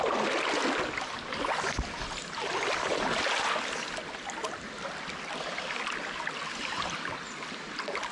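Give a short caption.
Small creek running over rocks in a shallow riffle, a steady trickling flow.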